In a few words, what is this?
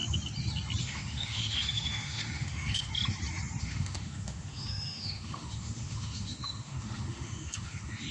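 bird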